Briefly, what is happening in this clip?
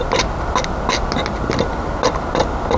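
A knife cutting and shaving a log.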